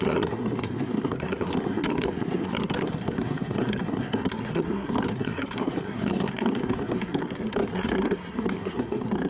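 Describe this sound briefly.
A car driving along a rough, patchy road, heard from inside: a steady engine hum under tyre and road noise full of small crackles and knocks.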